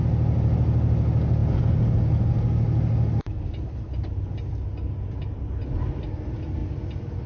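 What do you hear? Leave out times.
Semi truck engine and road rumble heard in the cab: steady and loud at highway speed on wet road.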